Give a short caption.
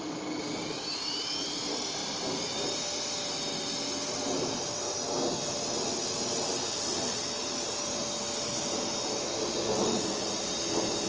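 Blade 450 electric RC helicopter spooling up.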